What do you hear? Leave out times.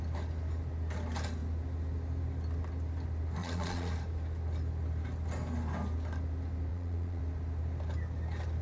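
Backhoe loader's diesel engine running steadily at a low, even drone while the backhoe digs.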